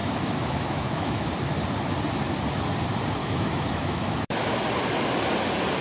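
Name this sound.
stream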